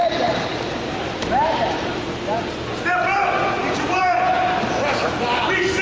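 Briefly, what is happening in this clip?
Men's voices shouting and calling out across the mat, the kind of coaching yells heard during a wrestling bout, with the words not clear.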